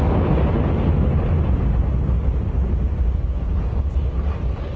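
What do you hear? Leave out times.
Ares I first-stage five-segment solid rocket motor firing on a static test stand: a deep rumble that steadily fades as the burn tails off toward burnout.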